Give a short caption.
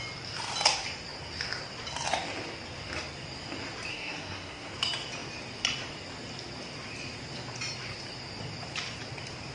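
Spoons clinking against plates now and then during a meal.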